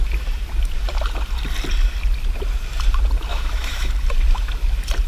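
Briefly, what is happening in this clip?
Sit-on-top kayak being paddled: water splashing and dripping off the paddle blades in irregular small splashes and ticks, over a steady low rumble.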